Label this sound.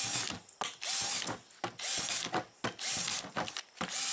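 cordless drill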